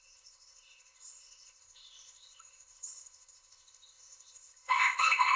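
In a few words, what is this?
junglefowl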